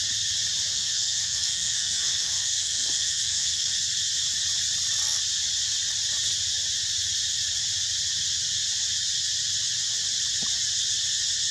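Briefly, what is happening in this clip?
Steady, high-pitched drone of an insect chorus, unchanging throughout, with a low rumble underneath and a few faint clicks.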